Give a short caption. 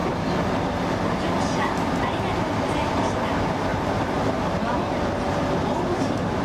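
Steady running hum of a stationary electric train, with scattered clicks and indistinct voices.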